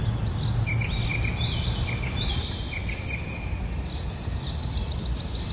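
Small birds chirping outdoors over a low background rumble, with a quick run of short, even trill notes about four seconds in.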